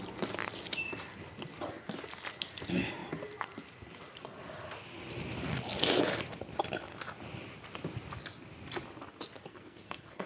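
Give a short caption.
Close-miked eating sounds: a person chewing panta bhat (rice soaked in water) and fried food.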